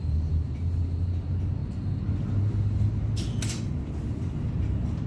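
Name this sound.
tram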